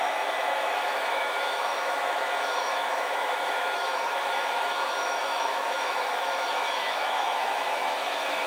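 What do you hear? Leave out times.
Hair dryer running steadily on its low setting, its air blowing wet acrylic paint across a canvas, with a steady motor hum under the rush of air.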